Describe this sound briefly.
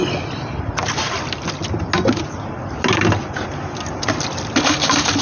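Water lapping and sloshing against a small fishing boat's hull, with scattered close knocks and handling noises from working a fishing line.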